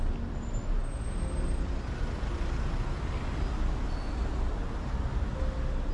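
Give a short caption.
Road traffic on a city street: a steady rumble of cars and buses passing, heaviest in the low end.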